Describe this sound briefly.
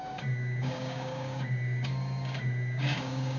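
Stepper motors of a HyperCube 3D printer running as a pen plotter, whirring and whining as the pen carriage traces lines. The motion comes in stop-start runs, the pitch changing from one move to the next.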